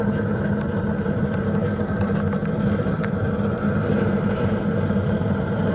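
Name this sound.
motor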